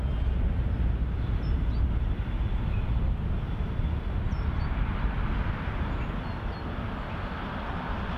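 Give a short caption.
Freight train hauled by an electric locomotive approaching.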